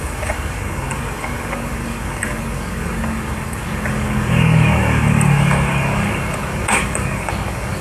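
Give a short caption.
Sharp clicks and crackles over a low hum as the front-panel knobs and mic sockets of an opened TOA PA amplifier are probed with a tool.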